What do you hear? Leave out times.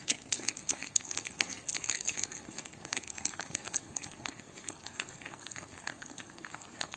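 A dog chewing and licking a raw veal heart.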